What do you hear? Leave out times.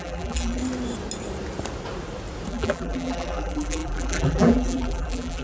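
A fork clinks and scrapes on plates as instant noodles are lifted and eaten, with chewing close to the microphone.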